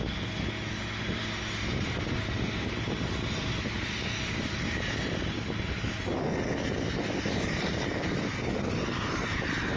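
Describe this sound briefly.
Steady engine drone from ground equipment on a flight line.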